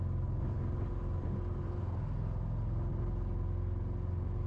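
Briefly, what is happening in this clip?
Small fishing boat's engine running with a steady low rumble while a pot hauler lifts a lobster pot aboard.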